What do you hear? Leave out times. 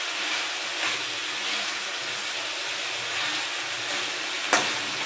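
Chicken curry sizzling and frying in a metal kadai over a gas flame.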